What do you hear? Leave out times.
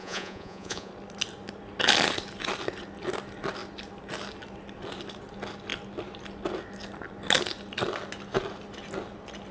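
Close-up eating sounds: chewing of rice and chutney eaten by hand, with a few loud crunches of fried papad (papadum) being bitten.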